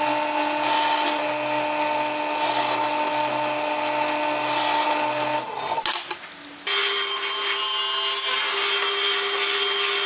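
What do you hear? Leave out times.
Woodworking power tools in use. A machine runs with a steady whine and spins down.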